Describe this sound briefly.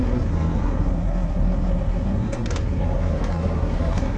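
Diesel engine running steadily at a constant speed.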